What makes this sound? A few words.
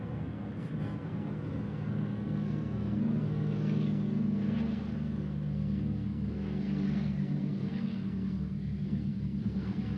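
engine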